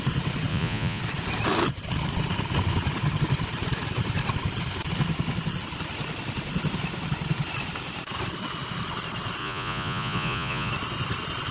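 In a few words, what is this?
power drill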